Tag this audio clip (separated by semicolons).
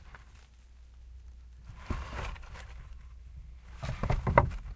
field-recording; impact; pallet; wood